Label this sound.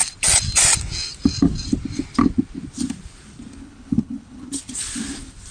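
spray can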